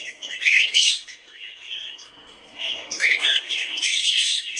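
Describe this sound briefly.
Cockatiels chirping and calling in dense bursts of high chirps.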